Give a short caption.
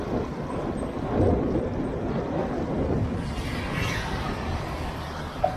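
Wind rushing over the microphone of a camera on a moving bicycle, with road traffic passing alongside.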